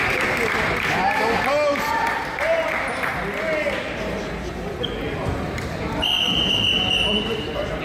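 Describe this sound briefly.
Chatter in a school gym with scattered thuds and shoe squeaks from wrestling on the mat.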